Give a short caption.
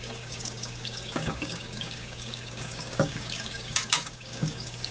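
Steady running water flowing into an aquaponics fish tank and its drain, over a steady low hum. Scattered clicks and rustles come from a clear plastic hose being zip-tied inside a plastic bucket.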